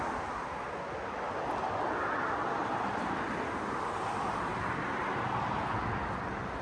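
Steady road-traffic noise, swelling over a few seconds around the middle and easing again.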